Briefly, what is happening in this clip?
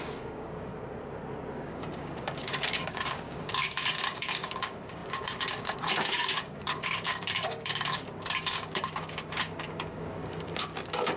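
Steel tow chains and hooks clinking and clanking as they are handled at a tow truck's rear compartment, over a diesel engine idling steadily.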